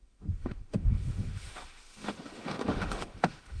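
Scattered soft thumps and clicks of gear being moved about while someone rummages in the back seat of a pickup truck, starting about half a second in after a brief silence.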